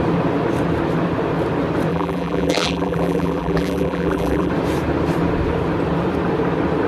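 Steady background hum and hiss of room noise, with one sharp click about three seconds in and a few faint ticks after it.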